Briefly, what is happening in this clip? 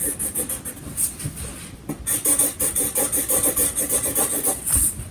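Felt-tip Sharpie marker rubbing back and forth on paper as a drawing is coloured in.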